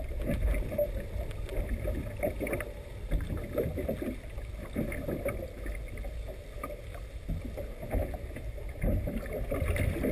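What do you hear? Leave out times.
Muffled underwater noise heard through a waterproof camera housing.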